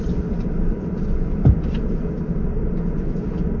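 Road and tyre rumble inside the cabin of a moving Lucid Air electric sedan, with a short thump at the start and another about one and a half seconds in.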